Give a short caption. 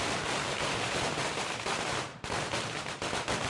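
Firecrackers going off in rapid strings, a dense crackle of sharp bangs.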